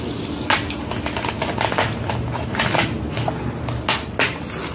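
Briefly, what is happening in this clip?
Sparkling water poured from a plastic bottle into a tall drinking glass.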